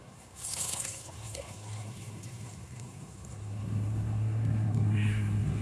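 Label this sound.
water splash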